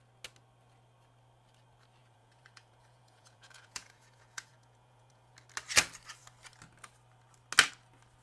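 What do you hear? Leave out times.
Plastic snap clips of a Dish Network 21.0 IR/UHF Pro remote control's case clicking into place as the two halves are pressed together.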